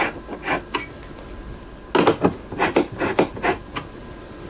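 Screwdriver turning the spring-loaded mounting screws of a CPU tower cooler: scattered light metallic clicks and scrapes, a few at first and a closer run between about two and four seconds in, as the screws are taken down a few turns at a time on alternate sides to seat the cooler evenly.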